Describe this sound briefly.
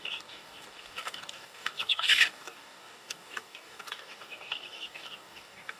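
Young chickens cheeping and trilling softly as they peck spaghetti from a trough, with light pecking clicks among the calls.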